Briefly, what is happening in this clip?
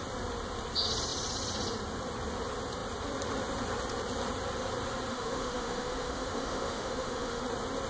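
A swarm of honeybees buzzing, a steady hum.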